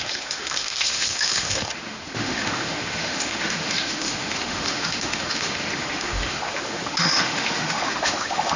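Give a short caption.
Samosas frying in a pan of hot oil: a steady sizzle with fine crackling. Metal tongs and a skimmer clink now and then against the pan.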